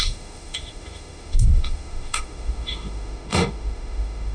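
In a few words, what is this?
phone parts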